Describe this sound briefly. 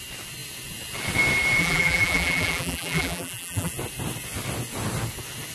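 Ultrasonic cleaner running with decapped fuel injectors submerged in its tank: a loud, steady high hiss.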